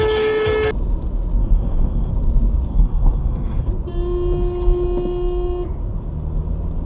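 A car horn held until it cuts off about a second in. A few seconds later a second, lower-pitched car horn sounds for under two seconds over steady road noise.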